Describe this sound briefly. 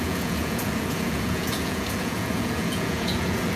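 Hot oil in an electric deep fryer sizzling and bubbling steadily, with scattered faint crackles.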